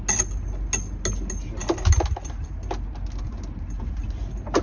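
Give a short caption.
Sharp metallic clinks and knocks from fittings on a houseboat's deck.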